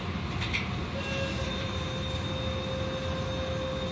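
Automatic car wash machinery running: a steady mechanical rumble and hiss. A steady whine joins in about a second in, with a faint click just before.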